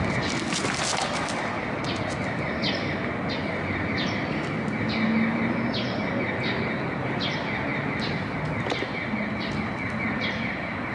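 Outdoor ambience: small birds chirping every second or so over a steady background hiss, with a fast, even pulsing chirr running underneath and a few light clicks.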